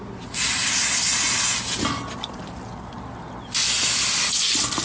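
Water spraying from a garden-hose spray nozzle in two bursts, each about a second and a half long, the second one louder.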